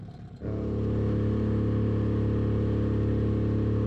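Honda four-stroke outboard motor on an inflatable boat running steadily at speed, with the hull rushing through the water. It comes in abruptly about half a second in and holds a steady pitch.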